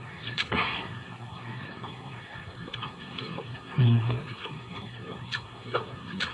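A person chewing food with the mouth closed: soft, irregularly spaced mouth clicks and smacks, with a short hummed "mm" about three and a half seconds in.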